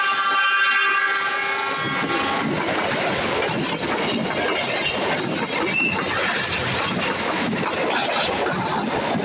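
Passenger express train running through the station without stopping, passing close by: its locomotive's horn blares a held, several-toned note that cuts off about two seconds in. After that there is the steady rushing clatter of the coaches' wheels on the rails.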